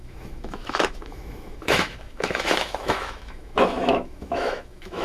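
A run of rustling, crinkling and sharp knocks as packages and a glass are handled and moved about on a wooden tabletop. The loudest knock is about two seconds in.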